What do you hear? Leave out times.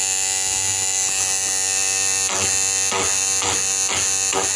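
Beardo PR3058/59 electric beard trimmer running with a steady buzz, its blades pressed against the edge of a sheet of paper.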